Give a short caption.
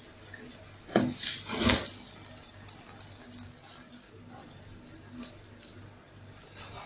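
Wooden spoon stirring thick, cooked banga rice in a stainless-steel pot over a faint steady hiss.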